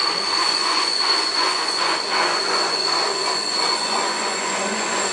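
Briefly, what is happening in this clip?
Freight train cars rolling past on a curve: steady wheel-on-rail noise.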